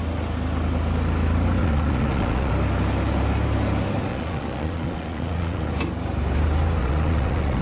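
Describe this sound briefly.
Small tractor's engine running steadily under the load of mowing down strawberry plants, its pitch shifting slightly a few times.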